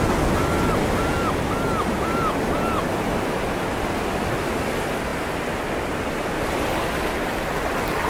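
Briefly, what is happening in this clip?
Mediterranean surf breaking against a rocky shore.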